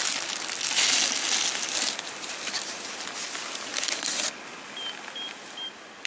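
Crinkling, rustling noise with a few sharp clicks about four seconds in, then it drops off suddenly to a much quieter background with three short high peeps and a single click.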